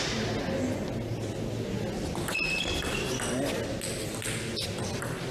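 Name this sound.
table tennis ball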